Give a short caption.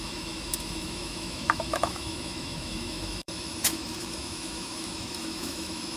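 Steady background hiss with a few faint, short clicks and taps.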